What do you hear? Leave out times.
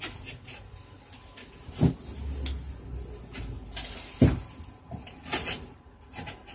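XPS foam pieces being handled and trimmed by hand with a knife: irregular knocks and scraping.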